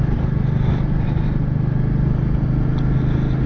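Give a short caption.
Royal Enfield Meteor 350's single-cylinder engine running steadily under way, with a brief dip in the engine note late on.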